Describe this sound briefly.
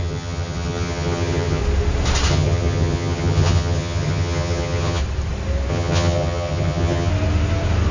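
Scania city bus's engine and drivetrain heard from inside the cabin while driving.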